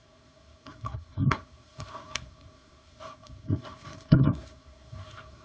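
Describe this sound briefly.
Unboxing handling noises: irregular knocks and clicks as a portable speaker and its accessories are set down on a wooden table, mixed with short bouts of rustling packaging.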